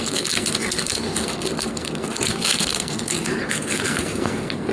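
Crinkling of a Ferrero Rocher's gold foil wrapper being peeled, mixed with crunching bites into the chocolate's wafer shell: a close, irregular run of crackles and clicks.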